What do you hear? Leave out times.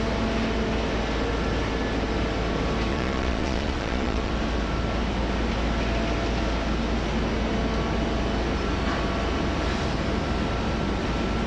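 Recycling plant's crushing and sorting machinery running: a loud, steady mechanical din with several constant hums.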